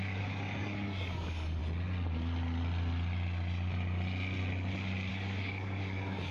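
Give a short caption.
Big Cam Cummins inline-six diesel of a twin-stack Volvo truck pulling a heavy load at steady cruise, a loud, even low drone, heard from the trailer behind the cab with wind and road rush over it.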